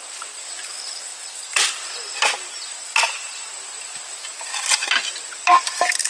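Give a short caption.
Bamboo being chopped with a blade.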